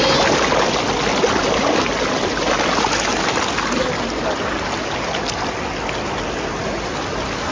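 River water rushing in a steady, loud, even roar. Faint voices are mixed in near the start.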